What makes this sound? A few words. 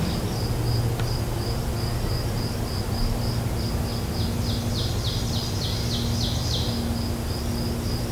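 hawk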